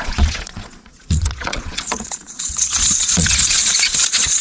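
Rod-and-reel handling noise as an angler fights a hooked smallmouth bass from a boat: several dull knocks, and a steady high hiss from about halfway through.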